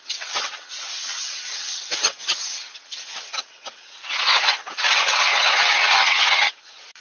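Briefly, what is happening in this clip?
Rustling and crinkling of a foil coffee-bean bag being handled, with small clicks and knocks on the table.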